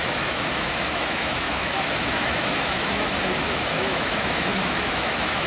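The Düden waterfall's falling water making a steady rushing noise, with faint voices of people in the background.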